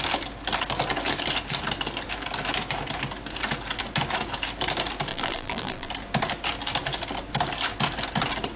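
Fast typing on a computer keyboard: a continuous run of quick key clicks, several a second.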